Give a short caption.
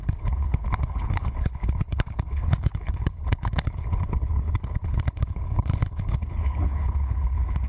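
Wind buffeting a handlebar-mounted camera's microphone while a mountain bike rides a rough dirt singletrack: a steady low rumble with constant small knocks and rattles from the bike and mount jolting over bumps.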